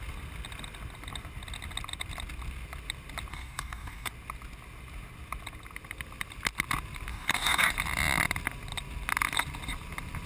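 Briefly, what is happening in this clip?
Wind rushing and buffeting over the microphone of a camera mounted on a moving motorcycle, with the bike's engine running underneath.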